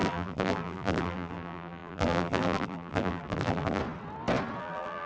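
Aerial firework shells bursting in quick succession, a string of loud booms with crackling between them. A thin whistling tone joins about four seconds in.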